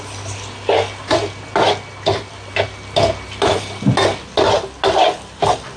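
Metal spatula scraping and stirring a sticky sugar, garlic and spice mixture around a wok, about two strokes a second, with a faint sizzle between strokes. The sugar is being caramelized until it burns, to colour the braise.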